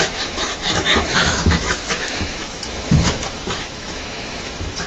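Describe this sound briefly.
A Shetland sheepdog and a cat play-fighting: scuffling, with scattered light clicks and several soft thumps of bodies and paws on a rug.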